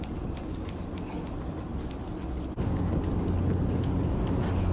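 A motor running with a steady low hum, which jumps louder suddenly about halfway through, over light clicking and rattling from handling the rod and gear.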